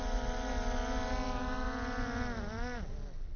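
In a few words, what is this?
drone, snowmobile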